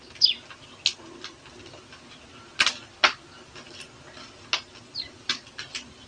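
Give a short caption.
Small wood fire crackling, scorching the bottom of a stack of wooden beehive boxes: irregular sharp pops and snaps, sometimes several in quick succession.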